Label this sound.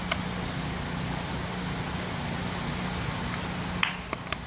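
background noise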